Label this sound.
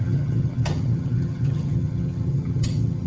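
waffle maker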